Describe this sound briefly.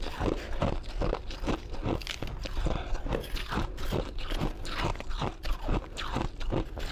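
A person chewing mouthfuls of shaved ice, giving a dense, rapid run of crisp crunches throughout.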